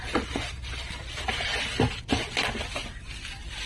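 Bubble wrap crinkling and rustling as it is handled and a wrapped microphone is lifted out of a cardboard box, with a few light knocks; the sharpest comes about two and a half seconds in.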